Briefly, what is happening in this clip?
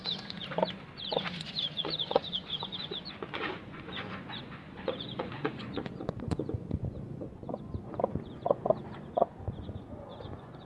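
Bangkok chicken chicks peeping in many short high calls, with the mother hen clucking low and beaks tapping grain on cardboard.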